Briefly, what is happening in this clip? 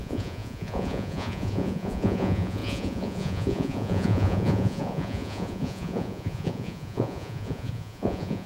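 Footsteps and shuffling of a group of people walking onto a stage and taking their places.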